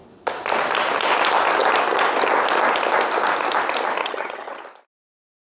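Audience applauding: dense clapping that starts about half a second in and cuts off suddenly about five seconds in.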